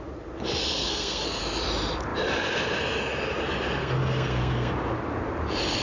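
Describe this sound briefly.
A man breathing hard and close to the microphone while holding a plank on a Swiss ball. There are four long, hissing breaths, each split off by a brief pause.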